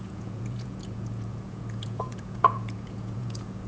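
Sauce-coated penne sliding and dripping from a stainless steel pot into a metal baking pan, with faint wet ticks. About two seconds in come two metal clinks with a short ring, the second louder, over a steady low hum.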